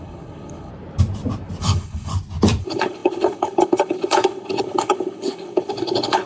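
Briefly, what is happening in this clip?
A Global chef's knife cutting up a kabocha squash on a wooden cutting board.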